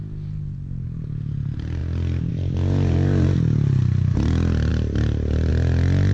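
Kawasaki KLX pit bike's air-cooled four-stroke single-cylinder engine revving as the bike rides up past close by, its pitch rising and dropping again and again with the throttle. It grows louder about two and a half seconds in and stays loud.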